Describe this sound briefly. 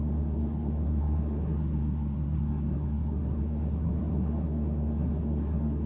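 AT-6 Texan's Pratt & Whitney R-1340 nine-cylinder radial engine and propeller running steadily at takeoff power during the takeoff roll, heard from inside the cockpit.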